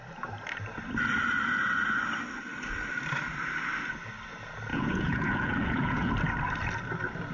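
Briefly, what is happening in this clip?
Scuba breathing through a regulator underwater.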